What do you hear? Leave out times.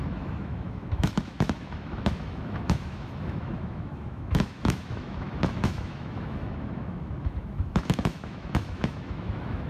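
Aerial firework shells bursting in a dense display: dozens of sharp bangs, some in quick clusters, over a steady low rumble.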